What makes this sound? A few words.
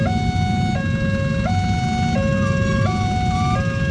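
crossing alarm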